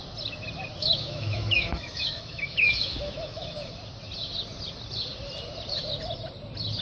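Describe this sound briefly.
Small birds chirping rapidly and without a break, with domestic pigeons cooing low underneath and a few soft knocks.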